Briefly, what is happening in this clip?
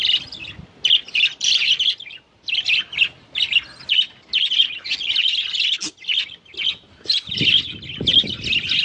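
Newborn budgerigar chicks cheeping rapidly while the hen budgie feeds them: high, thin begging calls in long runs broken by short pauses.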